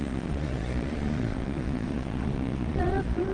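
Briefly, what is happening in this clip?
City street ambience: a steady low rumble of traffic with wind buffeting the microphone.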